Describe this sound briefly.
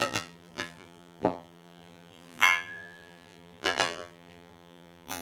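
Dishes and cutlery clinking on a table: about ten sharp knocks and clinks at irregular intervals.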